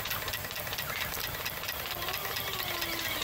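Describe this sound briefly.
Stuart Williamson model vertical steam engine running on live steam.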